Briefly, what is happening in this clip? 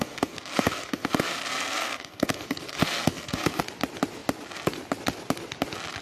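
Fireworks display: a dense, continuous run of firework bangs, pops and crackles with no break.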